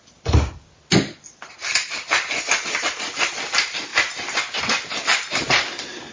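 Two short knocks about half a second and a second in, then a hand pepper grinder twisted over a raw steak: a steady run of quick, small crunching clicks as the peppercorns are cracked, stopping near the end.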